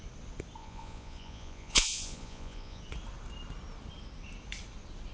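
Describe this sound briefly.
Sharp clicks and snaps from a homemade spring trap being handled and set.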